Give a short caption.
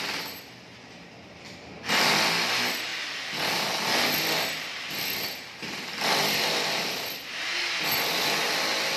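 Handheld electric demolition hammer chiselling up ceramic floor tiles and their mortar bed. It runs in bursts.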